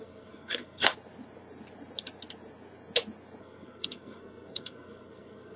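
Computer mouse button clicking, about eight sharp clicks, several in quick pairs, over a faint steady background hiss.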